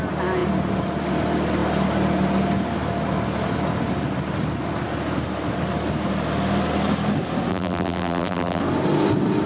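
Small motorboat's engine running steadily as the boat cruises along, a constant low hum.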